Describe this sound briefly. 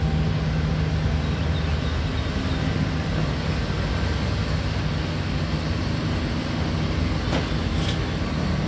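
Diesel engine of a mini amphibious excavator running steadily as it works its boom and tracks.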